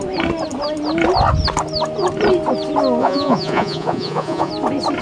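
Domestic chickens clucking in wavering calls, with short, high, falling peeps repeating several times a second. A brief low knock comes about a second in.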